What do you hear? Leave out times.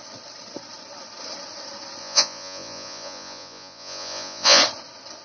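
Three sharp knocks.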